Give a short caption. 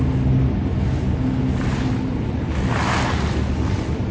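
A boat engine runs with a steady low hum over water and wind noise.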